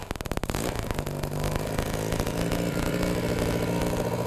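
Yamaha XS650 air-cooled parallel-twin engine catching on a kick-start from cold. It fires in quick, uneven pulses for about the first second, then settles into a steady run.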